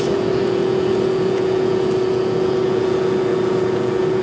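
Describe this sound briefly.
Airbus A320 jet engines running steadily, heard from inside the cabin.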